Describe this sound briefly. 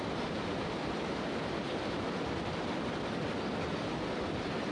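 Steady rushing of a shallow mountain river running over stones.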